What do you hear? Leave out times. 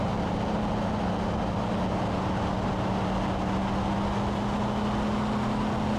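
Kolb Firefly ultralight's engine and propeller running steadily at high power, heard from a camera mounted on the aircraft with air rushing past the microphone.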